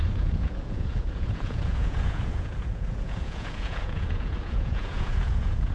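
Wind buffeting the microphone of a skier's camera during a downhill run, a steady low rumble. Over it runs the hiss of skis sliding over snow, swelling and easing with the turns.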